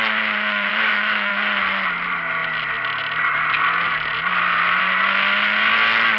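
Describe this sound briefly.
Rally car engine heard from inside the cabin while driven hard on a stage.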